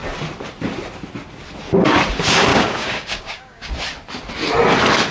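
A sudden thump about two seconds in, then crackling rustles of plastic sheeting and fabric as a wrapped ice-fishing tent is handled on the floor, with another burst of rustling near the end.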